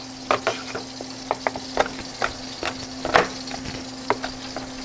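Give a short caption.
Chef's knife chopping olives on a plastic cutting board: irregular sharp knocks of the blade on the board, a few much louder than the rest, over a steady low hum.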